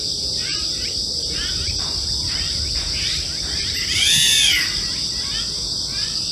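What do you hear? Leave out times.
Field ambience: a steady high-pitched chorus of crickets or similar insects.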